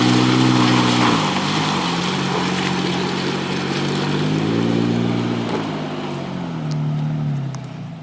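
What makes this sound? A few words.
pickup truck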